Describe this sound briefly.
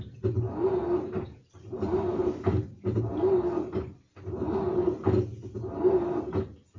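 Samsung front-loading washing machine running its wash cycle.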